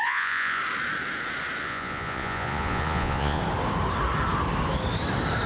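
A long, harsh scream over a heavy low rumble. It starts suddenly with a sharp upward sweep in pitch and holds for several seconds, with the pitch wavering and rising again near the end.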